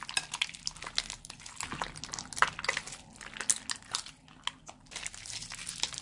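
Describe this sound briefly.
Hands kneading and squeezing a big batch of mixed slime in a glass bowl: sticky, wet clicks and crackles.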